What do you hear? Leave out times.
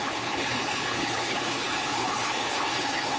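Carpet-cleaning machine running steadily with a constant motor hum and hiss.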